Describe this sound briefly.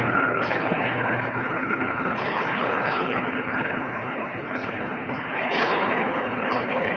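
Steady background noise of a large stone-walled hall.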